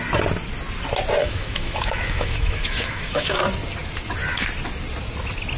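Scattered soft knocks and clicks, with a few wet squishing sounds, from steel bowls and wet cooked grain feed being scooped and handled by hand.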